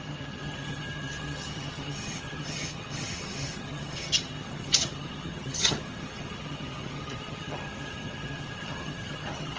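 Wet lamb sausage casing handled by hand and rinsed in a steel bowl of water: soft rubbing and splashing, with a few sharp wet clicks in the middle, over a steady low hum.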